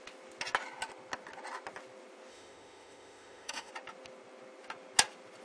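Light metal clicks and scraping as a thin steel mounting rail is handled and pressed against the side of a steel hard-drive cage, with one sharp click a little after five seconds in.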